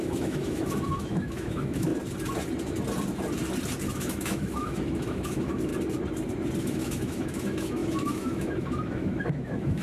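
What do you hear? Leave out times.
Steady rumble of a passenger train running at speed, heard inside the carriage, with faint scattered clicks and creaks.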